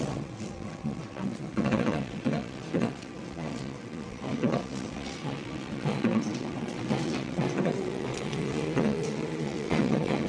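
Local electric train pulling away from a station, heard from inside the carriage: wheels clacking over rail joints and points, and from about halfway a whine that rises steadily in pitch as the train picks up speed.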